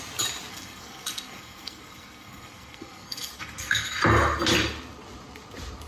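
Kitchen clatter of a whisk and mixing bowl: a few light clinks early on, then a louder knock and clatter about three and a half seconds in.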